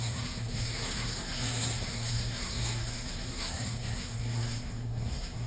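Steady low hum over a faint even hiss, with no distinct handling sounds: room tone.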